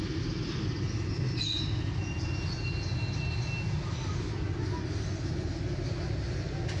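Steady low rumble of background noise, with a couple of faint thin high squeaks about one and a half seconds in.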